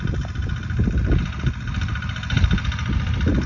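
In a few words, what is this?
tractor engine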